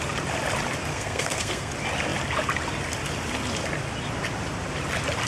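Rural outdoor ambience: faint bird calls, including low dove-like coos, over a steady soft background hiss, with a few faint clicks scattered through.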